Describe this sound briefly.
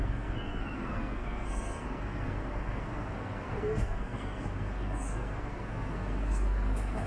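Cabin running noise of a KTM Class 92 electric multiple unit under way.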